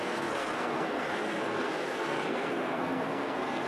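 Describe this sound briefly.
A pack of winged sprint cars racing on a dirt oval, their V8 engines running hard without a break, the pitch rising and falling as the cars go through the turns.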